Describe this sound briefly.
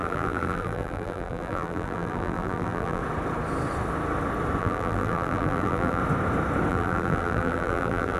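Steady riding noise from a moving two-wheeler.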